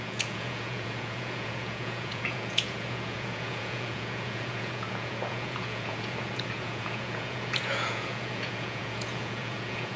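Drinking a protein shake from a plastic shaker bottle: wet sipping and swallowing sounds with a few short clicks, over a steady low hum.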